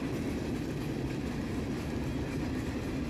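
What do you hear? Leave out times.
Freight cars of a Canadian National train rolling past at close range: tank cars and covered hoppers rumbling steadily, their wheels clattering in a repeating rhythm over the rail joints.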